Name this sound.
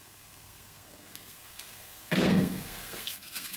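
sanding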